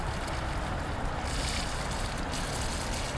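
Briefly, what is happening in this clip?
Steady wind noise buffeting the microphone while riding a KingSong S16 electric unicycle in the rain, a rushing sound heaviest in the low end.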